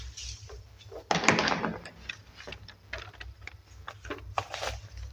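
A whiteboard duster rubbing on a whiteboard, with one louder wipe about a second in, among scattered light clicks and knocks.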